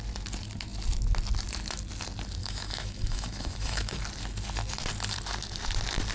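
Plastic bubble wrap crinkling and crackling as hands peel it and its tape off a small bottle. A few sharper clicks stand out in the second half.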